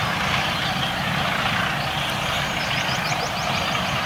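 Steady rumble of a slow passenger train rolling away along curved track, with a short run of faint high squeaks about halfway through.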